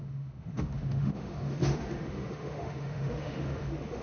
Sound effects > Other mechanisms, engines, machines
MECHLvr-Samsung Galaxy Smartphone, CU Arcade Game, Lever Nicholas Judy TDC
An arcade game lever.
arcade, foley, game, lever, Phone-recording